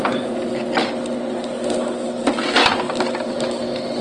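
Metal spatula scraping and clicking against the perforated metal pan of a Presto Pizzazz pizza oven as fried eggs are pried loose, with sharp scrapes at the start and about three seconds in. A steady low hum runs underneath.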